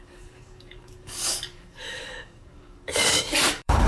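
French bulldog sneezing and snorting: a sneeze a little over a second in, a weaker snort, then a loud double sneeze about three seconds in. Near the end, loud wind rush on the microphone from a moving car starts abruptly.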